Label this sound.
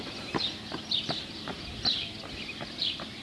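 bird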